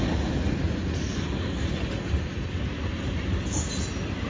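Freight train cars (tank cars and gondolas) rolling past, a steady low rumble of steel wheels on rail, with a brief high-pitched squeal a little before the end.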